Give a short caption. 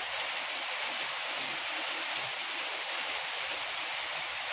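Steady rain falling on dense leaves and bamboo, an even hiss.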